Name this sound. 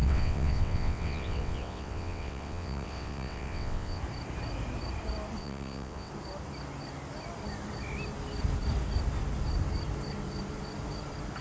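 insect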